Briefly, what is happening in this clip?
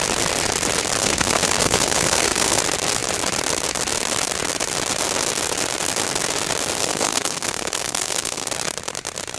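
Panda Frozen crackling fountain battery burning: a hissing spray of sparks that grows steadily louder.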